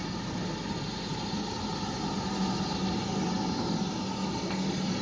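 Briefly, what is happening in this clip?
Caledonian Railway No. 123, a 4-2-2 single-driver steam locomotive, moving past with a steady hiss of steam.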